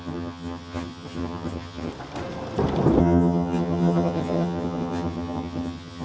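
Steady rain falling, with a rumble of thunder that swells about two and a half seconds in and dies away over the next two seconds.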